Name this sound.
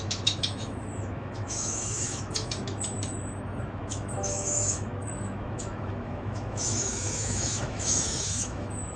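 marmoset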